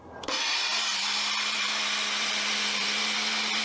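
Teande electric pressure washer switching on suddenly about half a second in, then running steadily: its motor hums under the hiss of the water jet spraying into a bucket. This is a timed flow test, and the washer is delivering about 800 PSI and roughly 1.25 gallons per minute.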